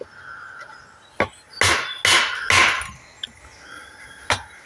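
Axe blows driving a steel wedge into a log to split it: a light tap, then three hard, ringing strikes about half a second apart, and two lighter strikes near the end.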